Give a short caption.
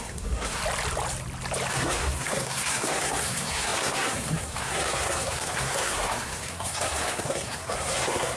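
Water lapping and sloshing around a moored fibreglass skiff in shallow water, coming in uneven surges over a steady low hum.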